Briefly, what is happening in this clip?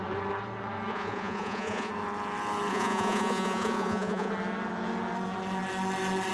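Engines of several tuner-class race cars running laps together, a continuous drone whose pitch bends up and down as the cars come past.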